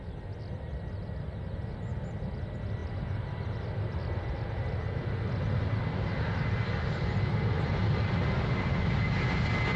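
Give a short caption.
Airbus A321-231's two IAE V2500 turbofan engines at takeoff thrust during the takeoff roll.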